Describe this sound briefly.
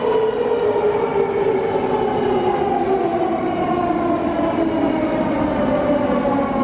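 Warsaw Metro 81-series (Metrowagonmash 81-572.2/81-573.2) train pulling into the station, its traction motors and gearing whining in several stacked tones that fall steadily in pitch as it slows, over a steady rumble of wheels on rail.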